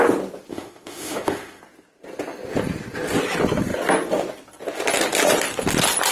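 Hands opening a cardboard box and handling the parts inside: the flaps scraping and knocking, with short rustles and knocks in separate bursts. The busiest stretch comes about two-thirds of the way through.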